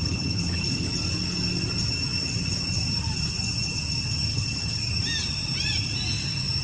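Outdoor ambience: a steady high-pitched insect drone over a low rumble, with two or three short rising-and-falling chirps about five and a half seconds in.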